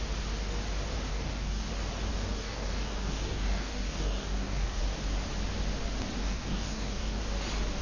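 Steady hiss with a low hum underneath: the background noise of a voice-over microphone recording, with no other event standing out.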